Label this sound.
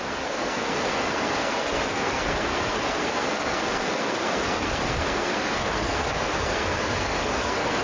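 river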